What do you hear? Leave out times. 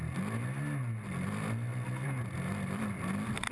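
Suzuki QuadSport Z400 ATV's single-cylinder four-stroke engine under hard riding. The engine pitch climbs and drops repeatedly as it accelerates and shifts, with long stretches held steady at speed.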